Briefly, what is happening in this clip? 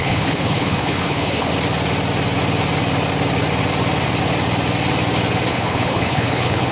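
Band sawmill running steadily, its motor hum and blade sawing through a large trembesi (rain tree) log.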